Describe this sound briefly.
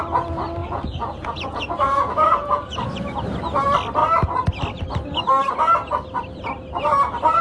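A flock of five-week-old chicks peeping and calling nonstop, many short overlapping chirps, with a faint steady hum underneath.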